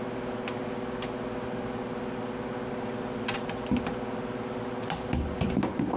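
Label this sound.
electric ratchet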